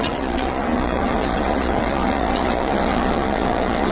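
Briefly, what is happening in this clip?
Backhoe loader's diesel engine running steadily, a low continuous hum with a few faint clicks and knocks over it.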